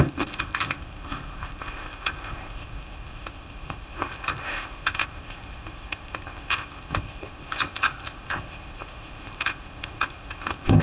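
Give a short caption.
Scattered metallic clinks and knocks from hand tools and a jack against a car's rear suspension, a few sharp ones standing out.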